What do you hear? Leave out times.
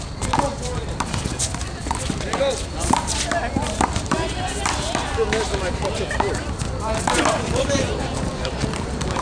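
One-wall handball rally.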